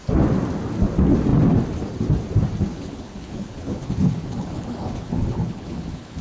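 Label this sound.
thunder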